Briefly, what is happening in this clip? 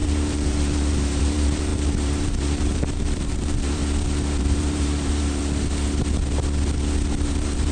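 Jon boat's outboard motor running at a steady speed while under way, a constant loud drone.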